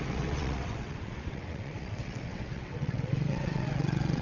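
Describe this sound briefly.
Road traffic.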